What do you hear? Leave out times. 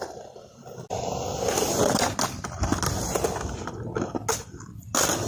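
Skateboard on a concrete quarter pipe: urethane wheels rolling with a rough hiss, and the metal trucks knocking onto the ramp's coping for axle stalls, giving about half a dozen sharp clacks.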